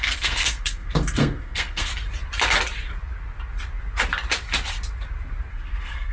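Foil wrapper of a trading-card value pack crinkling and tearing as it is ripped open by hand, in a series of short crackles, with one sharp thump about one and a half seconds in. A low steady hum runs underneath.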